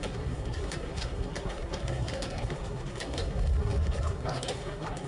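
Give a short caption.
Indistinct background voices over a steady low hum.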